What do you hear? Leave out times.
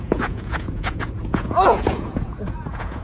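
Tennis rally opening with a serve.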